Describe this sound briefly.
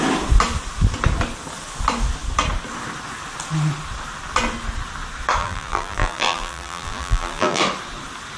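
Two wooden spatulas tossing snow peas and ground pork in a frying pan: irregular clacks and scrapes of wood against the pan over a faint sizzle.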